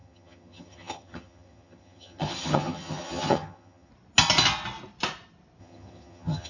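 Tabletop handling sounds: a few clicks, a rustle lasting over a second, then a loud clattering rattle and a sharp knock as things are moved and a retractable tape measure is picked up.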